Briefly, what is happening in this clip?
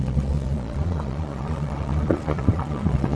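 Low, steady rumbling road noise of a vehicle travelling along a road.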